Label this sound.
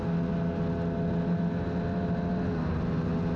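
snowmobile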